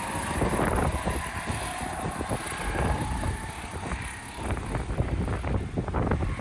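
Go-kart engines whining as the karts drive away down the track, the whine faint and falling slowly in pitch. Wind buffets the microphone with irregular low rumbles throughout.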